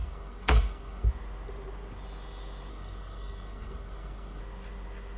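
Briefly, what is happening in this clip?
Typing on a computer keyboard.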